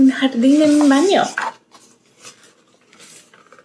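A woman's voice in a drawn-out wordless sound for about a second and a half, its pitch wavering near the end; then faint rustles and taps as the page of a hardcover picture book is turned.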